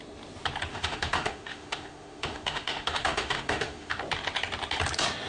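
Typing on a computer keyboard: an irregular run of quick key clicks starting about half a second in and stopping shortly before the end.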